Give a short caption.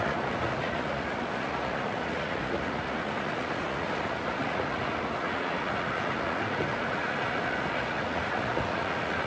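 A 1971 field recording of a train hauled by a JNR Class C62 steam locomotive, played from a vinyl record: the train running steadily, with the clickety-clack of wheels over rail joints.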